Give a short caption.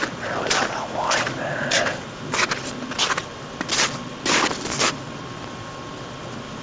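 Footsteps crunching through snow and sleet at a steady walking pace.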